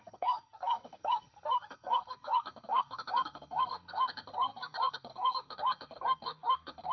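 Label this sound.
waterhen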